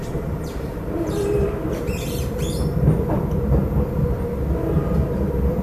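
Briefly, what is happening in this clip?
Cabin noise of an SMRT C751B metro train running along the track.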